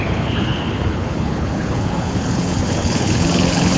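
Small motor scooter engine approaching, its hum coming in about three seconds in and growing louder, over a steady low background rumble.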